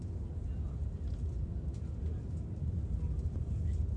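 Steady low rumble of a moving bus heard from inside the cabin: engine and road noise while it drives along.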